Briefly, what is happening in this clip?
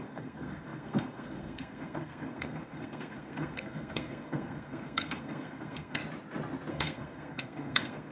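Beko WTK104121W washing machine mid-wash in its Powerstream action.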